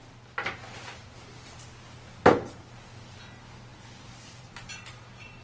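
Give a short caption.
A few sharp knocks and clinks of objects handled on a tabletop.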